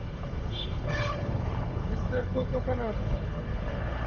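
A vehicle horn sounds once, briefly, about a second in, over a steady rumble of road traffic.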